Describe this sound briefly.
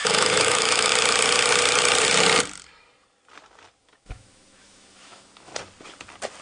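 Ryobi cordless driver running a screw through a steel door's hinge: the motor spins up with a rising whine.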